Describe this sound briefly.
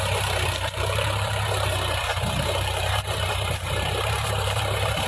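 Solis 4515 4WD tractor engine running.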